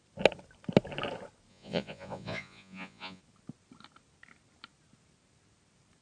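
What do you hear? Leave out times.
Water splashing and crackling against an action camera's waterproof housing as it breaks the sea surface.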